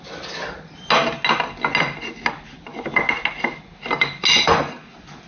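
Aluminium brackets clinking and scraping against the steel tilt pin and the outboard's metal clamp bracket as they are fitted by hand: a string of irregular sharp metallic clinks with short rings.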